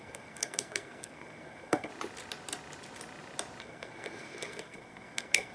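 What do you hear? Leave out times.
Lock pick and tension wrench clicking irregularly against the pins inside the brass pin-tumbler cylinder of an American Lock 5530 padlock as it is being picked.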